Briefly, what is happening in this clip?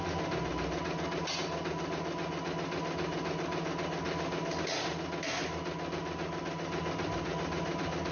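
CNY E900 computerized embroidery machine running steadily, stitching a design in its hoop.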